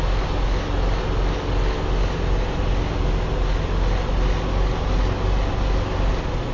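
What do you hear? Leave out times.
Semi-truck's engine running steadily: an even, low rumble with a faint steady hum above it.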